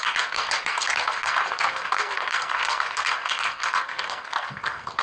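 Small audience applauding with hand claps, dying away near the end.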